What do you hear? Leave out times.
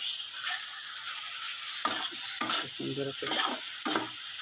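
Onion-and-spice masala sizzling in oil in a kadai as it is fried down, while a spatula stirs it in repeated short scraping strokes against the pan.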